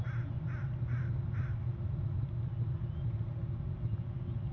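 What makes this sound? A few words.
bald eagle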